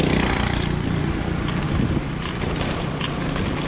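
Road traffic with a motor vehicle engine running close by, steady and loud, with wind noise on the microphone.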